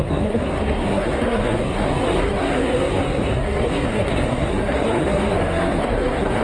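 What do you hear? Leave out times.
Wind rushing over the hang glider's wing-mounted camera in flight, a loud, steady rumble.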